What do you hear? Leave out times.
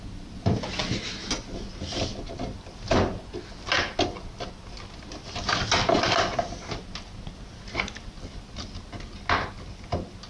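A plastic ATX motherboard power connector and its wire bundles being handled inside a desktop PC's metal case.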